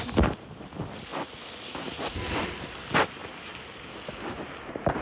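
Camera handling noise with the microphone covered and the sound muffled: rubbing, with a few sharp knocks against the microphone, the loudest about two and a half seconds in.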